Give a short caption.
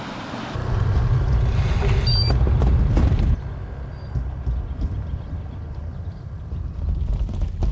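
Gravel bike rolling over a gravel road, with tyre noise and irregular rattling and knocking as it runs over stones.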